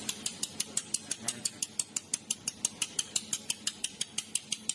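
Pulsed jewelry laser welding machine firing repeatedly, a sharp click with each pulse at about six a second, its repetition frequency set to 5 or 6 pulses per second. A steady low hum runs underneath.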